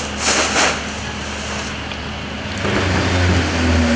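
Hospital medical-waste incinerator being loaded: a brief rustling rush about half a second in as a bag of waste goes in, then from about three seconds a low, steady, engine-like rumble from the burning furnace.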